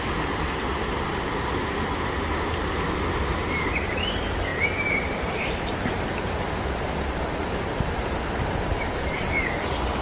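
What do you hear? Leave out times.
Outdoor jungle ambience.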